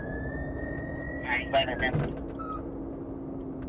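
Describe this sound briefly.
Police car sirens wailing in long, slow rising and falling sweeps, with a faster warble running alongside.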